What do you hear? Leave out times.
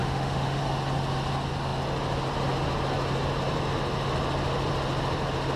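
Light helicopter in cruising flight heard from inside its cabin: a steady, loud drone of engine and rotors, a strong constant low hum over an even rushing noise.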